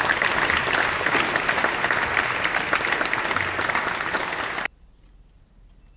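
Audience applauding with dense, steady clapping, which stops abruptly about five seconds in and gives way to near silence.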